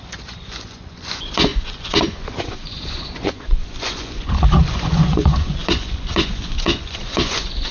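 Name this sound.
knocking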